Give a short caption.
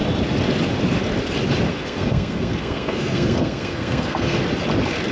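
Wind buffeting the microphone of a camera on a fixed-gear bicycle riding through city traffic, with steady road and traffic noise underneath.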